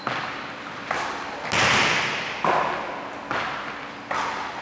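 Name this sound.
basketball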